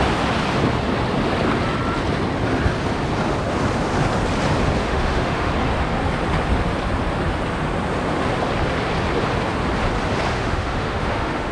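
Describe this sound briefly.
Steady rushing, churning water of a river rapids ride, heard from aboard the raft, with wind buffeting the microphone.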